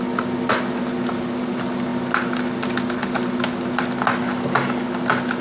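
Small screwdriver turning the screws out of the RAM cover on the underside of an IBM ThinkPad R52: irregular light clicks and ticks as the bit works in the screw heads.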